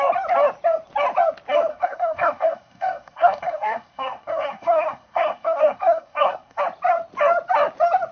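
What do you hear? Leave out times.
Several beagles baying in rapid, overlapping barks without a break, hounds giving tongue as they run a rabbit track.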